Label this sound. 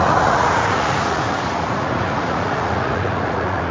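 engine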